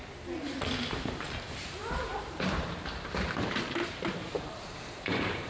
monheim, falkenstrasse, sandberhalle, inline skater hockey training
inline skater hockey training, morgens
soundmap nrw:
social ambiences, topographic field recordings
falkenstrasse, sandberghalle